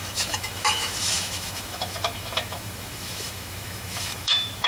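Scattered small metallic clicks and clinks as an O2 sensor is worked loose from the exhaust pipe by hand, with two louder sharp clicks close together near the end.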